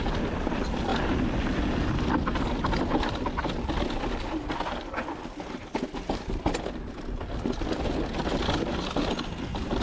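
Niner WFO e9 mountain bike descending a dirt trail at speed: tyres running over dirt and rock while the chain and frame rattle with many sharp clacks, over heavy wind rumble on the microphone.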